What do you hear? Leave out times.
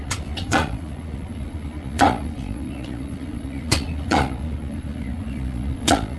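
Heavy kitchen knife chopping peeled cassava on a thick wooden chopping block.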